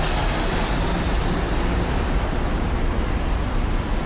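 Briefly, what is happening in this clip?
Steady road traffic noise from passing vehicles: a continuous low rumble with no breaks.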